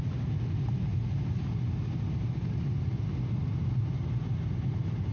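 Steady low rumble of an airliner's cabin in flight, the engine and airflow noise heard from inside the cabin at a window seat.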